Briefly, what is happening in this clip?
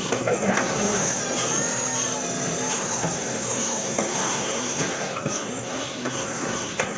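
Crown electric stand-up reach truck working its mast: a steady hum with a high whine from the electric drive and hydraulics.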